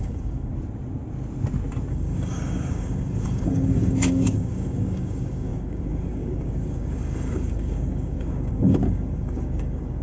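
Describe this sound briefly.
Car driving: steady low road and engine rumble with scattered small clicks and rattles.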